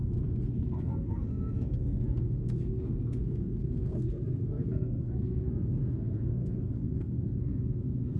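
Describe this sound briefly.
Airliner cabin noise during the landing rollout.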